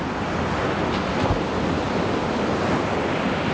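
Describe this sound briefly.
Ocean surf breaking and washing up a sandy beach: a continuous rushing wash that swells and eases as the waves come in.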